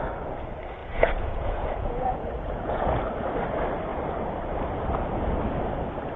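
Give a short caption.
Wind buffeting the microphone over small waves washing in shallow water at the shore.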